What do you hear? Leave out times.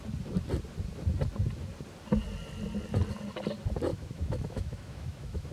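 Dry leaves crackling and rustling in short irregular clicks as a baby macaque moves over leaf litter, over a steady low rumble.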